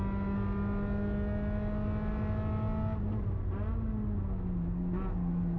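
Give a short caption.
Mazda Miata NB's four-cylinder engine heard from inside the cabin under hard acceleration.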